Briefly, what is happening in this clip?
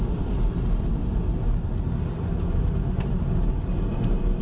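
BMW 120d's four-cylinder turbodiesel under hard track driving, heard from inside the cabin: the engine note climbs under acceleration and drops away several times as the car slows for corners, over a constant low road and tyre rumble.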